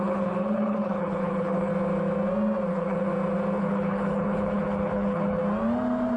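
FPV quadcopter's brushless motors whining at a steady speed, the pitch wavering slightly and rising about six seconds in.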